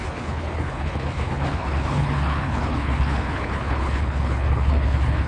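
Low, steady outdoor rumble over a faint hiss, growing a little louder from about one and a half seconds in.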